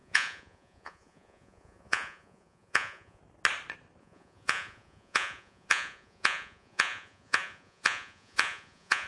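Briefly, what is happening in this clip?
Tok Sen massage.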